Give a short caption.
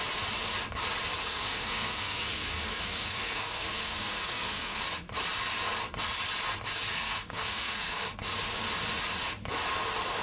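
CO2 laser cutter cutting 4 mm wood.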